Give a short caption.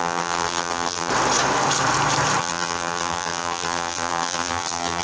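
Gelatin and coconut-oil gummy mixture simmering in a pot on the stove: a steady bubbling hiss with scattered small pops and ticks.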